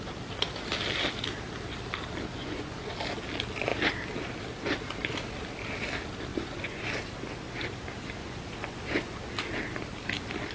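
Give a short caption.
Chips being bitten and chewed, with irregular crisp crunches and softer chewing between them.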